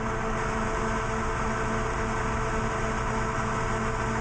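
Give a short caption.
Steady background hum of several fixed tones under an even hiss.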